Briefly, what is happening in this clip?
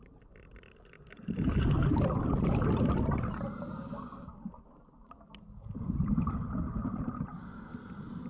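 A diver breathing underwater.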